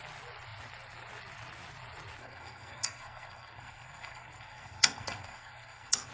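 Metal fork clinking sharply against a metal pot of cooked macaroni, a few separate clicks in the second half, loudest near the end, over a faint steady hiss.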